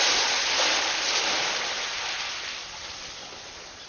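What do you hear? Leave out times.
Sea waves washing onto a beach.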